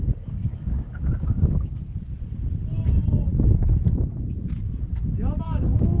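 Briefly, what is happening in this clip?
Gusty wind buffeting the microphone over open sea, a heavy, uneven rumble.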